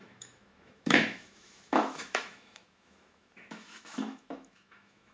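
Handling noise: a handful of sharp knocks and clacks, the loudest about half a second in, from hands working at a sandwich maker's hard plastic housing and its supply wires.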